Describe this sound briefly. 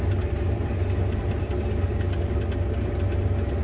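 Claas Lexion combine harvester running while cutting wheat, heard from inside the cab: a steady low drone with a constant whine above it.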